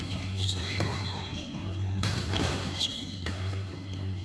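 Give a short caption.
Badminton rally.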